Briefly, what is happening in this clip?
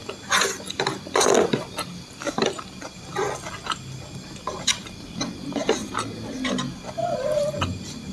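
Close-miked chewing of rice and fish eaten by hand.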